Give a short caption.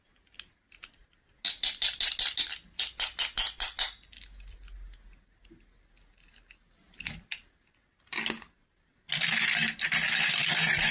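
Small plastic dolls and their plastic dresses clattering and rattling as hands rummage through them in a bowl and fit dresses onto the dolls.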